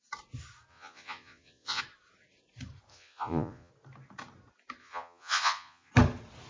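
Irregular clicks, taps and light knocks of hands working a forward grip and its screw on the rail of a Kel-Tec KSG shotgun, with one louder thump near the end.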